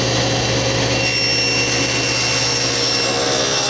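Table saw running with its blade lowered for a shallow cut; about a second in, a higher whine joins for roughly three seconds as the blade cuts into a small piece of wood fed across it.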